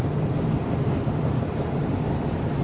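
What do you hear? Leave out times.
Steady road and engine noise of a moving vehicle heard from inside.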